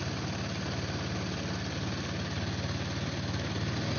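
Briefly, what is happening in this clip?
Predator 459 single-cylinder engine running steadily aboard the jet boat, with water rushing around the hull.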